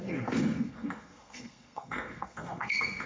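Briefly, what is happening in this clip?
Celluloid-type table tennis ball clicking off rubber bats and the table in rallies: a run of sharp, irregular clicks with short gaps, amid voices of people talking in the hall.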